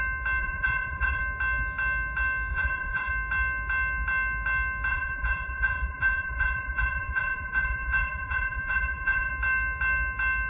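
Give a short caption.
Railroad grade-crossing bell ringing steadily in rapid, even strikes over a constant low rumble.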